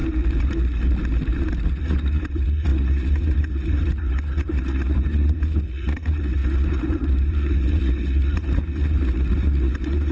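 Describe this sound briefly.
Mountain bike riding fast over a dirt forest trail, heard through wind rumble on the camera's microphone: a steady, loud mix of buffeting wind, tyre noise and the bike's rattling.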